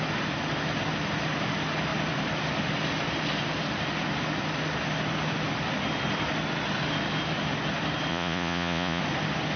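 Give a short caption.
Fire apparatus diesel engine running steadily at close range, a constant low hum under a broad, even rush of noise.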